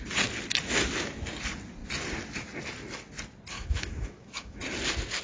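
A metal-bladed hand hoe scraping loose soil and dry leaf litter in a run of short, irregular strokes, raking earth back over a replanted root.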